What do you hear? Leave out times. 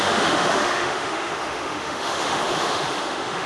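Ocean surf: waves rushing in with a steady hiss.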